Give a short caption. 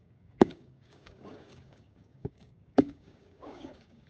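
A young green coconut being chopped open with a blade: about ten sharp, irregularly spaced blows into the husk and shell.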